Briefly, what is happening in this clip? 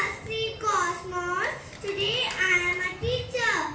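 A young girl speaking into a microphone in a high voice; only her speech stands out.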